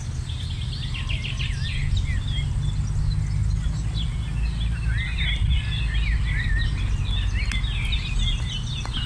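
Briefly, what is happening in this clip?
Wild birds chirping and singing, many short overlapping calls, over a low steady background rumble.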